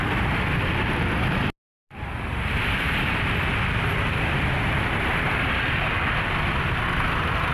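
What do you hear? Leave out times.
Busy street traffic: motorbikes and cars running past on a wet road, a steady rush of engines and tyres.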